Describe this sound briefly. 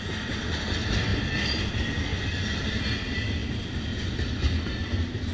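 Double-stack container well cars of a freight train rolling past: a steady rumble of steel wheels on rail with a wavering high wheel squeal and a few sharp clicks from the wheels passing over the rail.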